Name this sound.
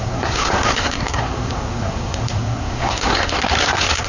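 book pages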